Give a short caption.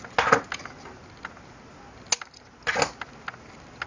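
Green plastic plug-in screw terminal blocks being pulled off a circuit board's pin headers and set down, with the board handled: a few scattered plastic clicks and short scrapes at irregular moments.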